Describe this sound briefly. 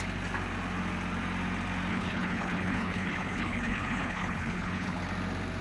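An LS compact tractor's diesel engine running steadily as it drags a box blade across dirt.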